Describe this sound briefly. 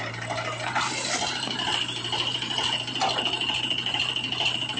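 A JCB 3DX backhoe loader's diesel engine runs steadily while the backhoe digs, with frequent rattles and scrapes from the bucket and arm.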